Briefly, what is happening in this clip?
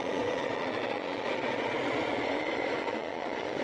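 Radio-controlled model Liebherr 946 excavator's electric hydraulic pump running steadily as the machine digs and loads soil, its hum stepping up and down in pitch as the boom and bucket move.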